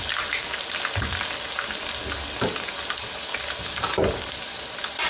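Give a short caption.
Battered spring greens and flowers deep-frying in hot oil.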